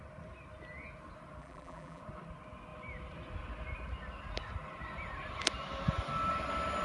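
Southern Class 377 Electrostar electric train, two units coupled, approaching, faint at first and growing steadily louder through the second half, with a steady whine coming in near the end.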